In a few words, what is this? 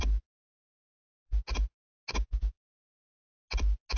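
computer mouse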